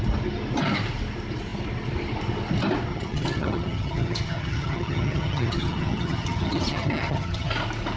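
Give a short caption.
Hidromek backhoe loader's diesel engine running steadily while the rear bucket digs, with several sharp knocks and clanks from the bucket and arm working the soil and stones.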